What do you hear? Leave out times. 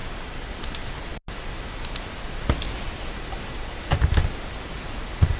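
Typing on a computer keyboard: irregular keystroke clicks in short bursts.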